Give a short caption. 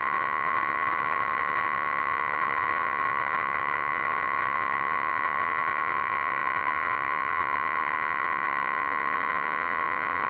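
Motorcycle cruising at a steady speed, heard from a camera mounted on the bike: a steady engine note under constant wind and road noise.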